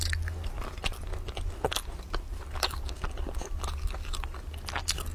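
Close-miked crisp crackling of a flaky egg-yolk pastry being pulled apart and bitten, with chewing: many small sharp crackles throughout.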